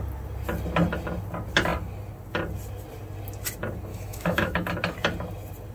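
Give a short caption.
Hands coating a whole fish in flour in a glass baking dish: faint rubbing and patting in the flour, with scattered light taps and clicks as the fish and fingers knock against the glass, over a low steady hum.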